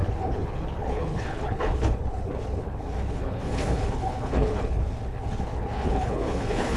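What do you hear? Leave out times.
KiHa 20-series diesel railcar running, heard from inside the cabin: a steady low rumble of engine and wheels on rail.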